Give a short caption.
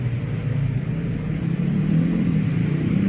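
A low, steady rumbling drone with faint held low notes that shift slowly: the soundtrack under a film's opening studio logo.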